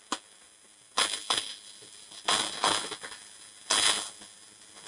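A stylus writing on an interactive smart board screen: a series of short, scratchy taps and strokes, about seven, as words are handwritten on the glass.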